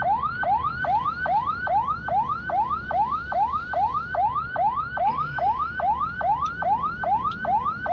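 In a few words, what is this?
ambulance siren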